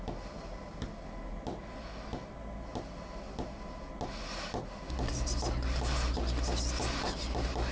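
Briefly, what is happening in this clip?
Dry scratching and rubbing.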